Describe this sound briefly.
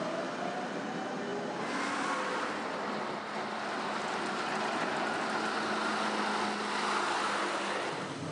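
City street traffic: a steady hum of vehicles.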